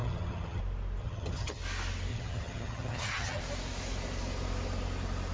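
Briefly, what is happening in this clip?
Semi-truck diesel engine idling with a steady low drone.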